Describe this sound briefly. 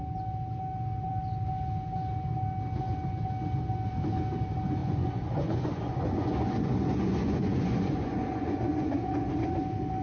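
Level-crossing warning alarm sounding steadily.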